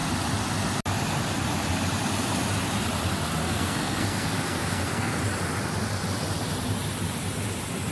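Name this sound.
waterfall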